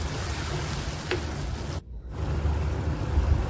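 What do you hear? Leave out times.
Onion-tomato masala sizzling in oil in a kadhai, a steady frying hiss as the tomato puree cooks down until the oil separates, with a couple of faint ticks.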